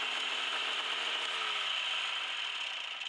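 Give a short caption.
Ski-Doo Safari snowmobile's two-stroke engine running at speed, with a heavy rush of track and wind noise.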